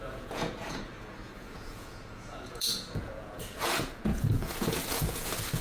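Plastic shrink wrap being torn and pulled off a sealed trading card box, crinkling and rustling, after a single sharp click about two and a half seconds in.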